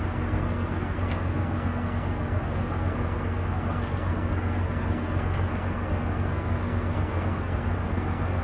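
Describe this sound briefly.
Steady low drone of a ship's running machinery, a deep hum with a fainter steady tone above it, broken only by a few faint clicks.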